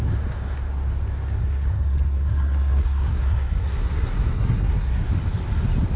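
Wind buffeting a helmet-mounted GoPro's microphone during a bicycle ride: a steady deep rumble with tyre and road noise over it, growing a little louder about halfway through. A few faint ticks come in the first half.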